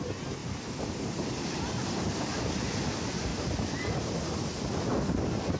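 Heavy storm surf on the Black Sea breaking and washing up a sand beach in a continuous rushing noise, with wind buffeting the microphone.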